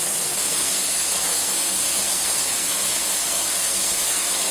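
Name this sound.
spray gun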